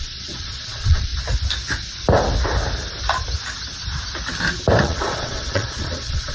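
Two sharp gunshots about two and a half seconds apart, each with a short trailing echo, over faint rustling and small clicks.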